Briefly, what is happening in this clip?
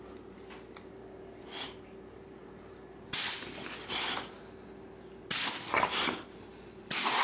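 Compressed air hissing from a rubber-tipped air blow gun fed by an air compressor. It comes in a series of short blasts.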